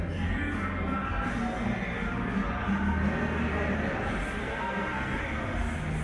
C. Francisco I. Madero, Centro, León, Gto., Mexico - Caminando por la calle Madero.
Walking down Madero street.
From Zaragoza street to Donato Guerra street.
I made this recording on march 29th, 2022, at 6:00 p.m.
I used a Tascam DR-05X with its built-in microphones and a Tascam WS-11 windshield.
Original Recording:
Type: Stereo
Esta grabación la hice el 29 de marzo de 2022 a las 18:00 horas.